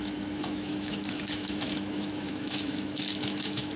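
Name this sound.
plastic sheet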